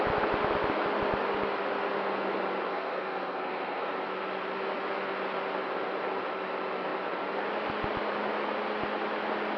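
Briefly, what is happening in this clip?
A radio-controlled model Cessna 188 in flight, heard from on board: steady wind rush over the airframe with the hum of the motor and propeller.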